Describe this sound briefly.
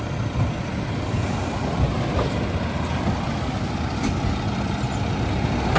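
Mack LR garbage truck with a McNeilus side-loader body, its engine running as it moves along the curb and stops, with several short air-brake hisses.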